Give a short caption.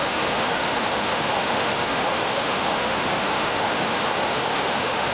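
Stream water pouring over a low rock ledge in small cascades, a steady rushing splash that holds an even level throughout.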